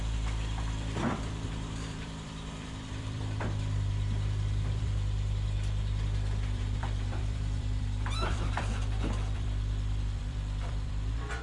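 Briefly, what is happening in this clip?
Vehicle engine running steadily at even revs, its low hum shifting a few times, with a few short sharp clicks or taps.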